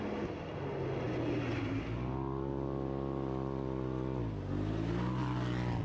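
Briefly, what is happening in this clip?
Side-by-side UTV engine pulling hard on a dirt trail.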